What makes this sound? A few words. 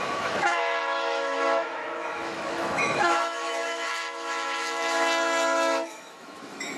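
freight train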